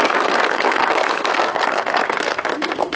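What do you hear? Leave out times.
Applause from a small crowd: many hands clapping in a dense, even patter.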